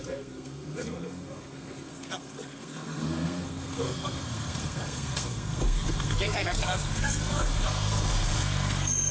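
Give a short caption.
A motorcycle engine grows louder as the bike comes up close, with a couple of short surges.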